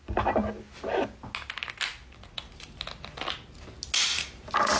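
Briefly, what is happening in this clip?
Walnut shells crushed and broken apart by hand. First come small crackles.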